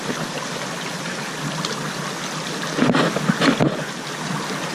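Steady rushing and trickling of a small stream, with a few sharp clicks about three seconds in.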